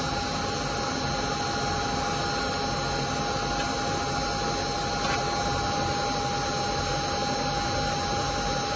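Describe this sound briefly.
Steady machine noise with a constant whine, like a fan or motor running.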